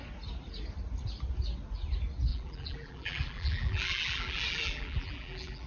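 Small birds chirping, with wind rumbling on the microphone. About two and a half seconds in comes a breathy hiss lasting about a second and a half, and near the end a thin high steady tone begins.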